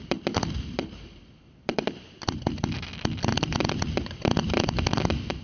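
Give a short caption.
Fireworks going off.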